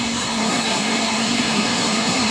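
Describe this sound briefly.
Steam locomotive 7827, a GWR Manor-class 4-6-0, drawing into the platform, its sound slowly growing.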